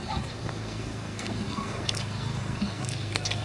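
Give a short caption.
Birds chirping again and again in short falling notes, over a low steady hum, with a few faint clicks from people eating by hand.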